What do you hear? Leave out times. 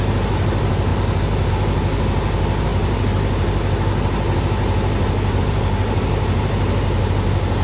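Single-engine propeller plane's engine and propeller droning steadily inside the cockpit on final approach to landing.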